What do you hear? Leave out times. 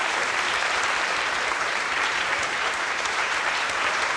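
Large lecture-hall audience giving a sustained standing ovation.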